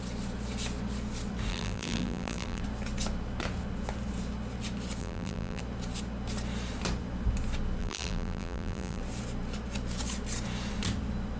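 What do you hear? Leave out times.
A stack of 2024 Bowman baseball cards being flipped through by hand, card after card, making a faint sliding and flicking of card stock. A few sharper clicks of card edges stand out.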